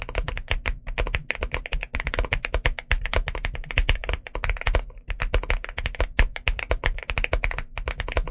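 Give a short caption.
Stock Leobog Hi75 mechanical keyboard with Nimbus linear switches and double-shot PBT MDA-profile keycaps, typed on rapidly and without pause.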